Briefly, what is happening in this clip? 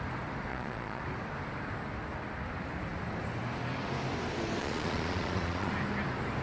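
Road traffic: cars and a pickup truck driving past on a street, a steady rush of engine and tyre noise.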